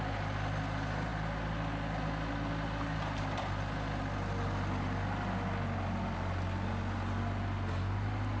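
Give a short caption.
Bobcat skid-steer loader's diesel engine running steadily, its pitch shifting slightly a few times as the machine works.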